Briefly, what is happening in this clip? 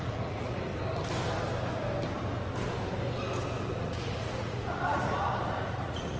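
Badminton rackets striking shuttlecocks in a large, echoing hall.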